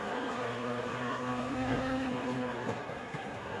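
Rally car engine heard from inside the cockpit, holding a steady high note under load that climbs slightly, then drops away about three seconds in.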